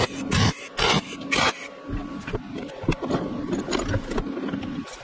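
Stick welder tacking galvanized steel chain links: four short crackling arc bursts about half a second apart, then small metallic clinks as the chain links are handled.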